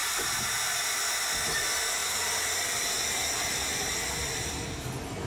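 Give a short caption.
Tosaden streetcar at the platform giving off a steady, even air hiss.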